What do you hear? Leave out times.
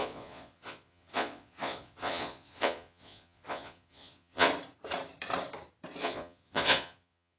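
A metal spatula scrapes and stirs a dry, crumbly bread-crumb and malai mixture against the sides of a metal kadhai while it roasts.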